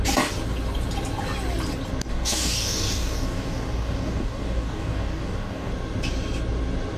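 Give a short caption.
A railcar toilet finishing its flush.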